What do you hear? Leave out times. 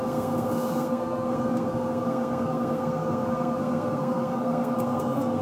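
Steady background hum with a couple of steady tones, and a few faint clicks of small metal parts being handled.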